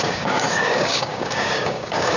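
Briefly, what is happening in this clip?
Hands rubbing and pressing on an inflatable boat's PVC tube fabric next to its aluminium floor: uneven rustling and scraping.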